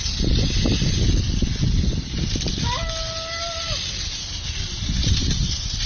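Tamiya Mini 4WD car with a Hyper-Dash motor running laps on a plastic track: a steady high hiss from the motor and gears, with clattering as the car runs along the lanes. About three seconds in there is a single held call lasting about a second.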